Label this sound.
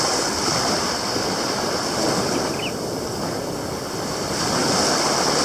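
ocean waves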